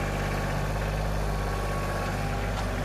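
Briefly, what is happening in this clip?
Kioti compact tractor's diesel engine running steadily while the front loader works a stump bucket into the soil.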